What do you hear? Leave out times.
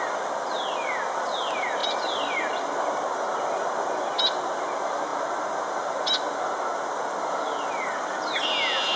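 Songbirds calling, with repeated short whistled notes sliding downward and a few brief high chirps, over a steady background rush.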